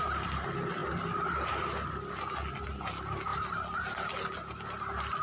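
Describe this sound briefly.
PXtoys 9303 Desert Journey 1/18 4x4 RC truck driving over gravel: a steady, slightly wavering whine from its small brushed electric motor and gears over the rough crunch and rattle of its tyres on stones.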